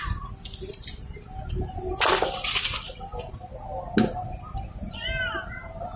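A cat meowing three times, each a short call falling in pitch. A sharp knock sounds about midway.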